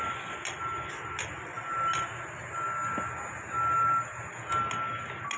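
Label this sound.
reversing alarm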